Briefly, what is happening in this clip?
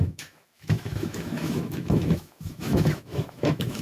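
Wooden boards and a sheet of MDF handled and set down on a wooden workbench: a run of irregular knocks and thuds of wood on wood.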